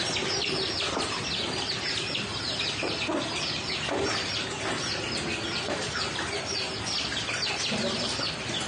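Small birds chirping over and over, a quick falling chirp several times a second, with a few faint knocks.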